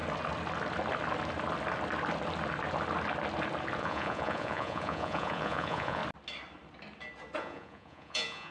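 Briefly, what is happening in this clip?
Coconut-milk fish curry boiling in a wok, a dense steady bubbling.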